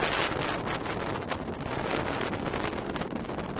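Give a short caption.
Strong gusty wind buffeting the microphone, over the steady jet-engine noise of a widebody twin-jet airliner on final approach.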